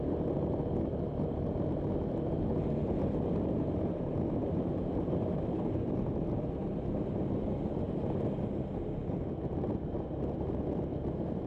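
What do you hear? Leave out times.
Honda PCX 125 scooter's single-cylinder four-stroke engine running under way, with road and wind noise; the engine note swells and eases a few times as the throttle changes.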